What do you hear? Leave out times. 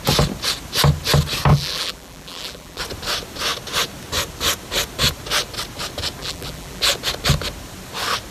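Gloved hands rubbing and smearing wet acrylic paint across a canvas to spread it out.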